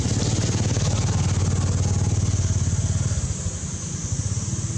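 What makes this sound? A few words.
engine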